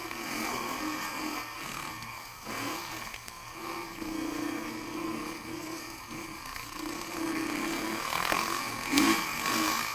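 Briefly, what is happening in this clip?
Honda CRF450R single-cylinder four-stroke dirt bike engine running steadily while riding a rocky trail, with occasional clattering knocks from the bike over the stones.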